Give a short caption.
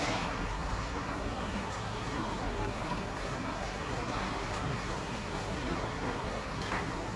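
Steady background din of a busy indoor market hall, with a low hum underneath.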